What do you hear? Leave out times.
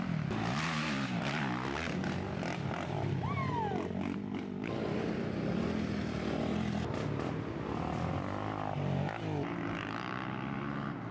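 Racing quad ATV engines revving and accelerating hard, pitch rising and falling as the riders work the throttle and pass by, in a string of short clips that cut abruptly from one to the next.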